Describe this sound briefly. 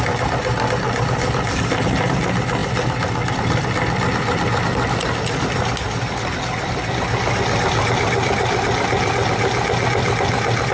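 Electric meat grinder motor running steadily with a low hum while its auger grinds frozen ice cream bars and forces them through the grinding plate.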